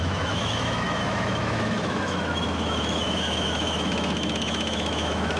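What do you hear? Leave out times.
Tracked armoured vehicle driving slowly.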